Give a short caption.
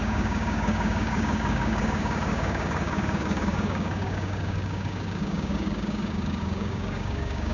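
Diesel tractor engine running at low revs, its low note shifting up and down as it moves.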